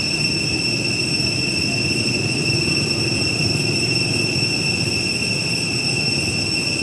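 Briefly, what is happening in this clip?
Steady high-pitched insect drone, unbroken throughout, over a low rumbling background.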